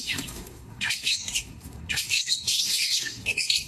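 Fischer's lovebirds calling: shrill, high-pitched chattering squawks that come in four or five quick bursts.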